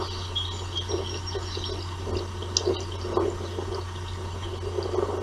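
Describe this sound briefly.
Irregular bursts of rustling and scraping right against the nest camera housing.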